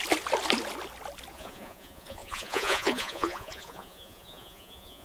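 Hooked wels catfish thrashing at the water's surface beside the boat during the fight, splashing in two bouts, the second about two and a half seconds in. A faint high wavering whistle comes near the end.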